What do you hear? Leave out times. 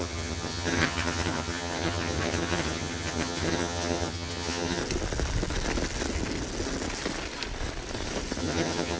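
Mountain bike riding fast down a snow-covered road: steady wind rush on the microphone over a low rumble of tyres rolling on snow, with scattered crackles from the tyres and bike.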